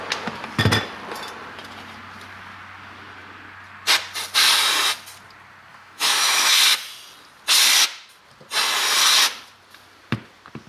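Electric heat gun's blower hiss dying away as it is switched off and set down, with a few knocks and clicks from handling the parts. A few seconds later come four loud hissing rushes, each about a second long, and near the end a few light metallic clicks as the aluminium crankcase half is handled.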